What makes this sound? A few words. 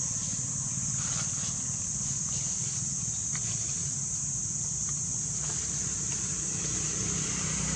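insects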